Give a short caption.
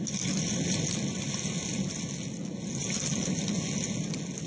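Vacuum cleaner hose sucking bath salt crystals and rice grains off carpet.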